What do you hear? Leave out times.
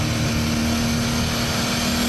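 A pulling tractor's engine runs hard under load down the pull track.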